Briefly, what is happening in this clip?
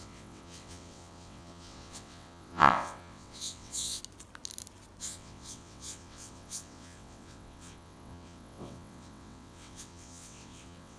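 A cloth rag rubbing and rustling against small chrome bicycle parts as they are wiped clean, in a run of short scratchy strokes.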